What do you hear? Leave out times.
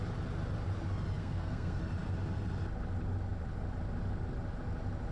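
Engines running steadily: a four-wheel drive's engine and a landing barge's engines under way, the engine note changing abruptly several times.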